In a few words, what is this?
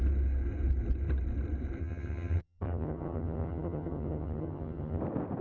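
wind noise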